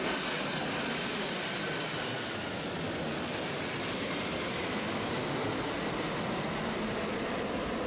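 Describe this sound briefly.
Airbus A330-300 jet airliner on final approach with gear down, passing low overhead.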